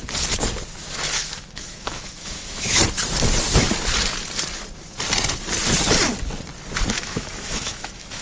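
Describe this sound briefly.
A series of short scraping and rustling handling noises, one with a quick squeaky falling glide.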